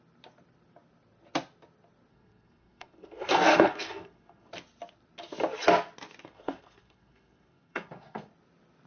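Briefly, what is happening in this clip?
Sliding-blade paper trimmer cutting a sheet of paper: a click of the trimmer.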